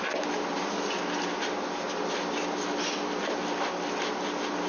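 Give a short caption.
Hands pinching off and rolling cassava roti dough into balls in a plastic bowl: faint soft rustling and patting.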